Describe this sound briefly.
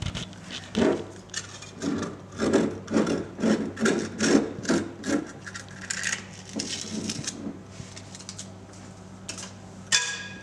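A jar of chocolate spread being opened: irregular scratchy scraping and rubbing strokes as its foil seal is cut open.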